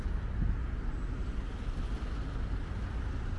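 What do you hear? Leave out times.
Road traffic passing on a main road, a steady wash of car engines and tyres, with wind rumbling on the microphone.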